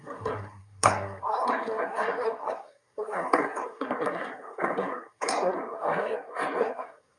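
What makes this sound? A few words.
spoon and pot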